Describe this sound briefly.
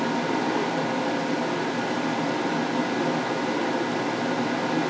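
Steady hiss with a faint constant hum: kitchen room tone with no distinct sounds.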